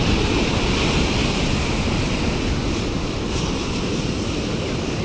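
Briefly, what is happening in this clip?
Sea surf breaking and washing up a sandy shore: a continuous rushing wash of waves that swells and eases slightly.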